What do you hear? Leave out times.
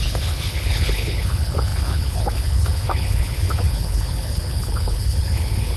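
Outdoor ambience: a steady high insect drone over a low rumble.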